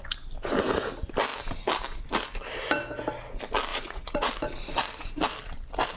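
Close-miked wet chewing and slurping of enoki mushrooms in spicy broth, a quick run of smacking mouth clicks, with a longer slurp about half a second in.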